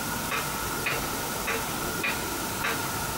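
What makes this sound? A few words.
ticking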